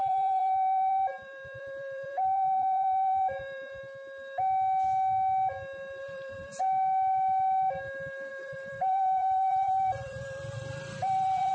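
Railway level-crossing warning alarm sounding its two-tone signal, a higher and a lower tone alternating, each held a little over a second, warning that a train is approaching. Near the end a low engine rumble from a motorcycle close by joins in.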